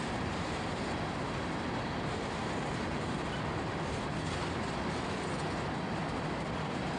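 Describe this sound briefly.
Empty coal hopper cars of a freight train rolling steadily past: the continuous noise of steel wheels on rail.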